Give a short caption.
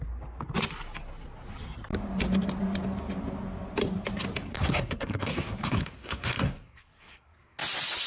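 Hard plastic interior trim of a Volkswagen Caravelle being pried and unclipped, with scattered sharp clicks and scrapes of the trim tool, clips and connectors.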